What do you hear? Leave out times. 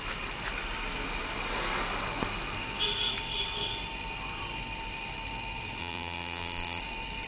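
Split air-conditioner outdoor unit running steadily during refrigerant charging.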